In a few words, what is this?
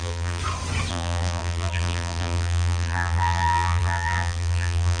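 rooster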